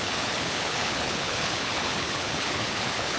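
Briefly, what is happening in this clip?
Waterfall running in heavy flood after a rainstorm, pouring into a plunge pool.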